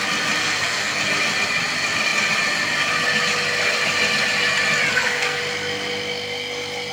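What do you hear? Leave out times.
Electric motor of a motorized hose reel running steadily as it drives the drum and level-wind guide on the spray hose.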